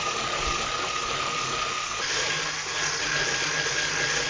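Electric hand mixer with wire whisk beaters running steadily, whipping egg and sugar in a glass bowl into a light foam. Its whine steps higher about halfway through.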